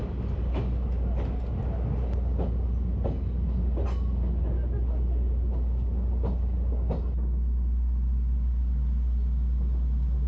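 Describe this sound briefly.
Kominato Railway Boso Satoyama Torokko trolley train running.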